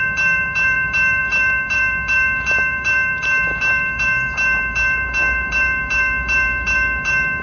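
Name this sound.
crossing bell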